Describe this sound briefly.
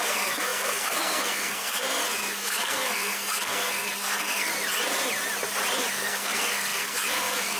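Numatic canister vacuum cleaner running with its Airo brush floor head pushed back and forth over a shaggy carpet: a steady motor hum under a swishing suction noise that changes as the head moves.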